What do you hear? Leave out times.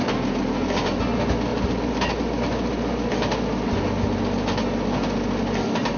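Vintage railway track motorcar (speeder) running along the rails, heard from on board: steady engine and wheel noise with scattered sharp clicks as the wheels cross rail joints.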